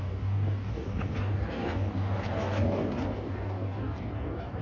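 Steady jet engine noise from four fighter jets flying in formation, fading slightly near the end as they fly away.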